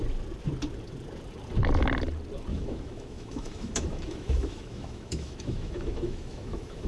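Wind rumbling on the microphone and water moving around a small open boat at sea. About one and a half seconds in there is a louder rushing burst, and a few sharp clicks follow later.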